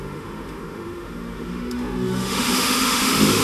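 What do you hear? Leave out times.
Washing-machine motor driving a centrifugal water pump through a belt and pulleys, running up with a hum that grows steadily louder.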